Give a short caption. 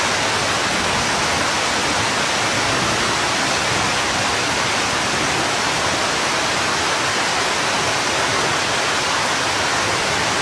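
Steady hiss of heavy rain in a thunderstorm.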